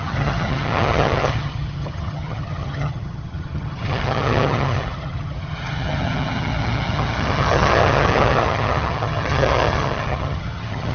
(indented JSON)
{
  "title": "Wanli Dist., New Taipei City - sound of the waves",
  "date": "2016-08-04 10:50:00",
  "description": "sound of the waves, At the beach\nZoom H2n MS+XY +Sptial Audio",
  "latitude": "25.18",
  "longitude": "121.69",
  "altitude": "60",
  "timezone": "Asia/Taipei"
}